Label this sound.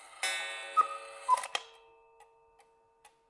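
cuckoo clock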